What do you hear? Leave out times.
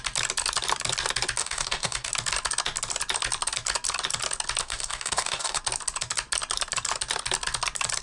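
Steady fast typing on a Razer BlackWidow Chroma V2 keyboard with Razer Yellow linear switches.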